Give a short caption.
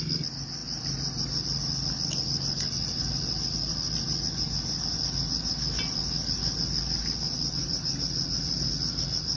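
Insects trilling in one high, unbroken buzz.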